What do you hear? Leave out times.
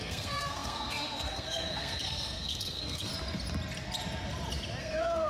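Basketball game in a large gym: basketballs bouncing on a hardwood floor, sneakers squeaking, and the indistinct calls of players and spectators, all echoing in the hall.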